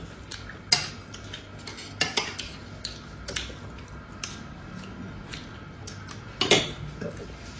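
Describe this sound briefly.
Irregular clinks, taps and scrapes of dishes and utensils during a meal.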